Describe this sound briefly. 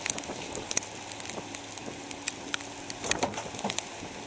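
Gusty wind buffeting the microphone.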